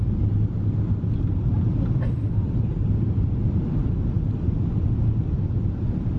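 Steady, loud cabin noise of a Boeing 777 on final approach, heard from a window seat: engine and airflow rumble with a strong low hum.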